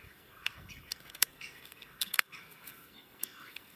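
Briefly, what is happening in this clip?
Birds calling outdoors, with crows cawing among them.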